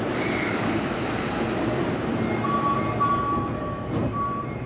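Toei 10-300 series subway train heard from inside the passenger car, running with a steady rumble. About two and a half seconds in, a high steady tone joins it, breaking off and returning a few times.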